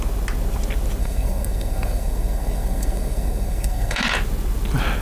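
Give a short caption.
Small taps and clicks of a metal hand tool on an open iPhone 6's internals and connectors.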